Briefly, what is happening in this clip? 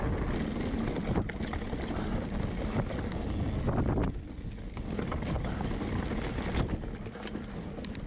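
Wind buffeting the microphone of a camera carried on a mountain bike while riding, a steady rushing noise with a few sharp clicks and rattles.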